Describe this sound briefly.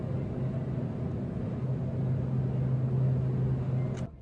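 Supermarket refrigeration noise.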